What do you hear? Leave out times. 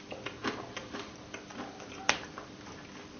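Close-miked chewing and soft wet mouth sounds of eating a creamy chocolate truffle dessert topped with whipped cream.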